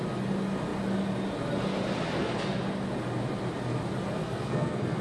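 Steady machinery hum and hiss of a car assembly hall, with ventilation running, and a brief swell of hiss about one and a half seconds in.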